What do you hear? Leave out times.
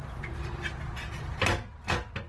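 Irregular clicks and knocks of a metal portable butane stove being handled as a butane canister is fitted into its compartment and the compartment cover is closed, over a low steady hum.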